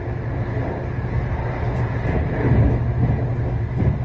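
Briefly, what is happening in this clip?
Cabin of a Meitetsu 1200 series Panorama Super train running at speed: a steady rumble of the running gear with a constant hum.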